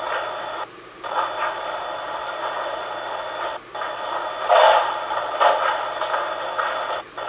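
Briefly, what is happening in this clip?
Video baby monitor's speaker giving out a steady hiss of transmitted room sound.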